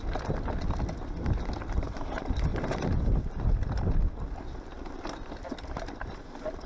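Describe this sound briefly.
Mountain bike rattling over bumpy grass singletrack at speed: a constant low rumble from the tyres and air rushing past, broken by frequent irregular knocks and clatters from the bike.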